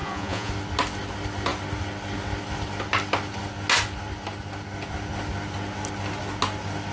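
Sharp plastic clicks from the laptop's case as hands press along the palm rest and front edge to snap the clips home, about eight of them at uneven intervals, the loudest about three and a half seconds in. A steady low hum runs underneath.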